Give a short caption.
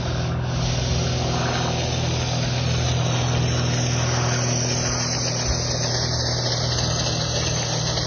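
Steady low mechanical hum with a light hiss over it.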